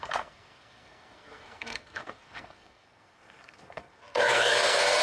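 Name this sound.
miter saw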